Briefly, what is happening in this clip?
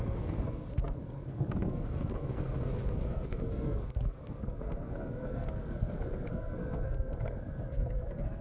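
Onewheel electric board's hub motor whining as the board rolls downhill.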